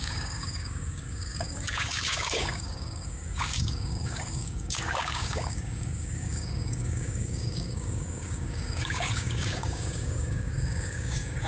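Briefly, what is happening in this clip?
Hands sloshing and splashing through shallow muddy water.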